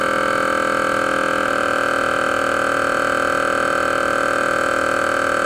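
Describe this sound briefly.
The vacuum pump of a CASO VR 390 advanced vacuum sealer drawing the air out of a sealing bag.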